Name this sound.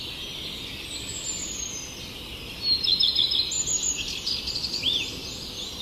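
bird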